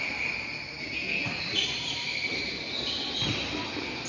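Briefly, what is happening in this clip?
Futsal ball kicked and bouncing on a hard court a few times, over a steady high chirping and faint voices in the background.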